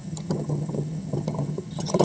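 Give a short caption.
Handling noise from fitting a radiator and fans into the top of a PC case: irregular small clicks, taps and scrapes of plastic and metal, over a steady low hum.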